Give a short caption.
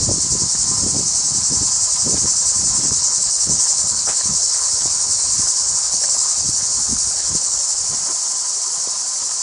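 A steady, high-pitched buzzing chorus of insects, with irregular low thuds of footsteps on the path underneath.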